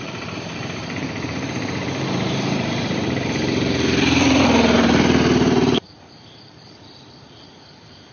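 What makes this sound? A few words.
road traffic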